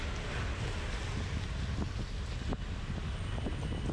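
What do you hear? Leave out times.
Wind rumbling on the microphone of a camera on a moving bicycle's handlebars, over the hiss of wet road and rain, with scattered small knocks from bumps in the pavement.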